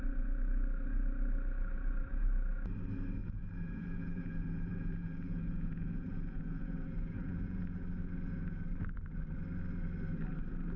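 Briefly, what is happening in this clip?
Motorcycle engines rumbling, heard from a rider's camera moving at parade pace in a group of motorcycles, with wind noise on the microphone.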